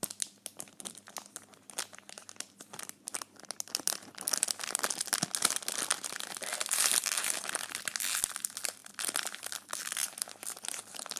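Foil Cardfight!! Vanguard booster pack wrappers crinkling and crackling in the hands as fingers pick and peel sticky tape off them: a dense run of sharp crackles and ticks, busiest in the middle.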